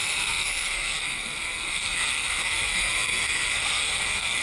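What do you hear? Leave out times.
Kiteboard skimming across shallow water: a steady rush of spray and wind.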